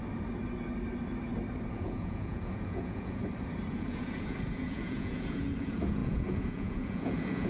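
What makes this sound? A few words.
passenger train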